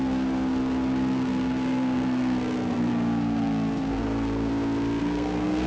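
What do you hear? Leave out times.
Aprilia RSV4 superbike's V4 engine at racing speed, heard from the bike itself. Its pitch climbs through the revs, holds.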